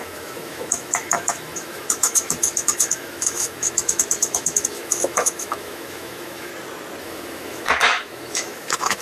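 Dry crushed Oreo crumbs crackling in quick, light clicks as a chocolate sandwich cookie is pressed and rolled in them on a plate. A single sharper click comes about seven and a half seconds in.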